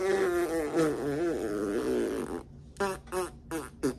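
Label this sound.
human voice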